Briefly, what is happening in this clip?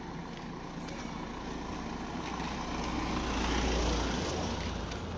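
A van driving past at close range.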